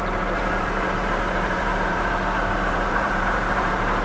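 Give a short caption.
Steam locomotive J1211 accelerating with its train, heard from a distance as a steady rushing sound without distinct exhaust beats.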